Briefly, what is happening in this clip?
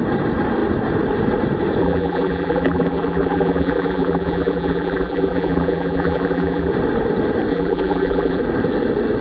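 Steady rush of wind on a bike-mounted camera's microphone, with tyre noise from a road bike riding fast on asphalt.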